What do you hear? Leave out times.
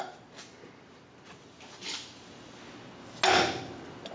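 A hammer striking the handle of a hook spanner fitted to the lathe spindle's slotted nut, to break the nut loose.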